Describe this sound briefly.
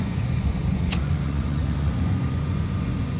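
A spinning-rod cast of a spinnerbait.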